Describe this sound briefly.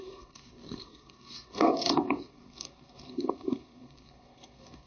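A knife cutting through a baked bread, egg and cheese casserole, its browned crust crunching in short bursts.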